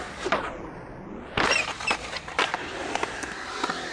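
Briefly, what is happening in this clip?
Skateboard wheels rolling over concrete, broken by many sharp clacks of tails popping and boards landing.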